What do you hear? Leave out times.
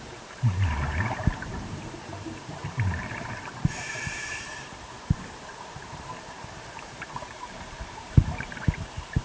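Scuba diver breathing through a regulator underwater.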